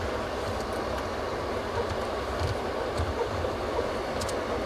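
A moving vehicle's steady rumble and road noise, with scattered small clicks and rattles.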